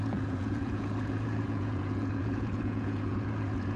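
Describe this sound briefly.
A 60-horsepower VRO two-stroke outboard motor running steadily at low speed: a constant, even drone with no change in pitch.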